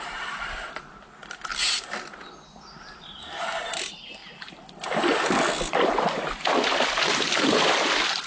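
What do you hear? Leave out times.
Hooked Atlantic salmon splashing at the river surface while being played on a fishing rod, in several bursts of noise.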